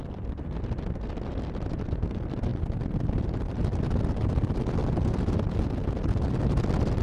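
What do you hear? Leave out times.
Wind rushing over the microphone through an open car window, mixed with road noise.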